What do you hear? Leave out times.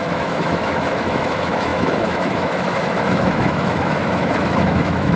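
Kubota DC-105X combine harvester running steadily while cutting rice, its diesel engine and working machinery making a continuous drone.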